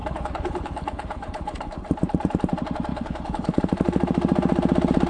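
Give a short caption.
Stuart Turner H1 single-cylinder stationary engine running unloaded with a fast, even firing beat.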